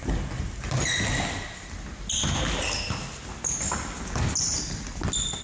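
Indoor football on a wooden gym floor: shoes squeaking sharply on the boards several times, among thuds of the ball being kicked and bouncing and running footsteps, echoing in the large hall.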